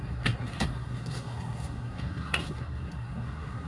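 A steady low mechanical hum, like a vehicle engine running nearby, with a few light clicks and knocks from handling the RV's pass-through storage compartment door and slide-out tray.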